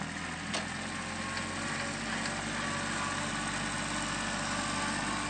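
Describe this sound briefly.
2001 New Holland TC18 compact tractor's three-cylinder diesel engine running as the tractor drives and works its front loader.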